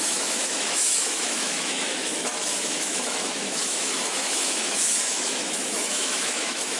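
Poultry packing line machinery running, with plastic modular-belt incline conveyors carrying chicken pieces: a steady, loud machine noise with slight swells about a second in and again about four seconds later.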